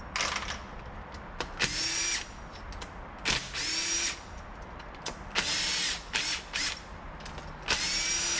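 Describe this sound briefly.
Cordless drill/driver backing out the 7 mm hex bolts around a transmission valve body one after another.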